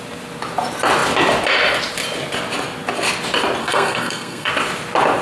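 Irregular metallic clinks and knocks of hand tools and parts being handled on top of an engine as it is fitted out, the loudest about one and a half seconds in.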